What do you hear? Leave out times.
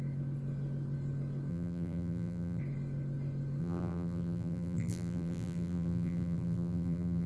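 A steady low machine hum, with a few faint ticks above it.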